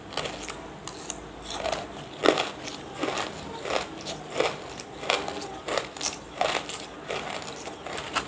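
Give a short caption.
Close-up crunching and chewing of banslochan pieces, a mix of soft wetted small pieces and dry big ones.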